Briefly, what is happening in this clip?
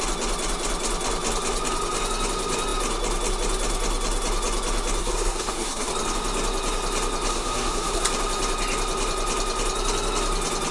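Computerised embroidery machine stitching out a freestanding-lace star design, its needle mechanism running steadily at speed.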